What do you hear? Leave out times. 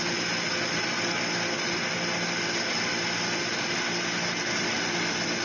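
CNC waterjet cutting head cutting a steel plate: a loud, steady hiss of the high-pressure jet, with a low hum pulsing evenly underneath.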